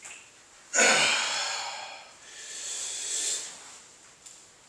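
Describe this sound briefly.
A man breathing hard through forceful blasts of breath as he strains to bend an 8-inch adjustable wrench by hand.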